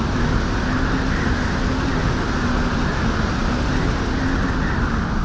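Strong wind blowing on a beach and buffeting the microphone, a steady low rushing roar, with waves breaking on the shingle underneath.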